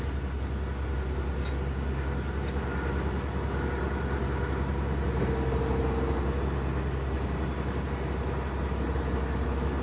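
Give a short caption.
Tractor diesel engines running steadily as they drive over and pack a pile of chopped sorghum silage, a low, even drone.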